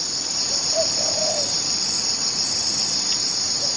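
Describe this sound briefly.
A steady, high-pitched insect chorus drones, the loudest sound.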